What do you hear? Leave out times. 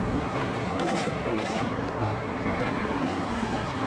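Tosaden streetcar running on street track: a steady rumble with occasional clicks.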